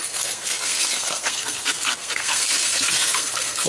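Two young dogs play-wrestling on dry leaves: panting and short breathy huffs, with scuffling in the leaves.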